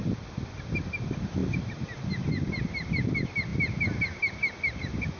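Osprey calling: a rapid series of short, high, whistled chirps, about four or five a second, starting about half a second in and stopping just before the end. Wind buffets the microphone with a low rumble underneath.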